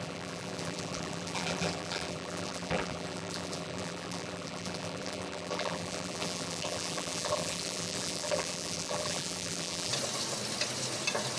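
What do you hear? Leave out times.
Dried mushrooms and garlic cloves sizzling in hot oil in a non-stick pan, with a wooden spatula stirring and scraping against the pan now and then.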